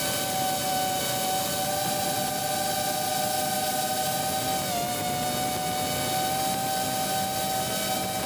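3-inch CineStyle FPV quadcopter's motors and propellers whining steadily in flight, picked up by its onboard camera along with a rush of air. The pitch dips slightly about four and a half seconds in as the throttle eases.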